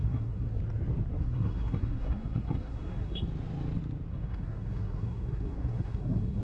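Steady low rumble of a motor vehicle, with wind buffeting the microphone.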